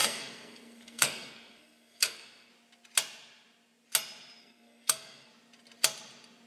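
Slide hammer's sliding weight striking its stop in sharp metallic clanks, about one a second, eight in all, each ringing briefly. The hammer is pulling an axle bearing out of a Corporate 9.25 axle housing.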